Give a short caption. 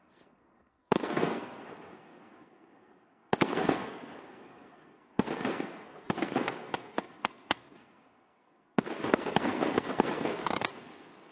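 Happy Family HF8637 multi-shot fireworks cake firing shells that burst overhead one after another.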